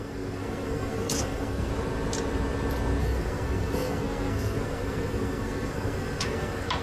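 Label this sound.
power tool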